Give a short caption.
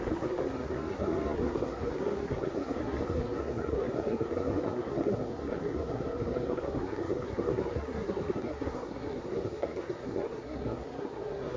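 Steady wind rush on the microphone over the running of a motor scooter's engine and tyres on the road while riding.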